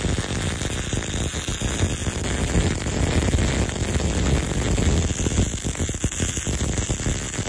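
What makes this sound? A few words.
MIG welder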